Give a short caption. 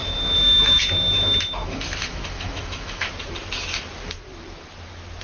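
Stannah passenger lift car travelling down a floor, heard from inside the car.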